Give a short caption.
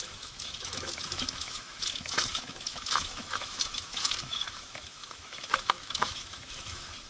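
Downhill mountain bike riding over a rough dirt forest trail.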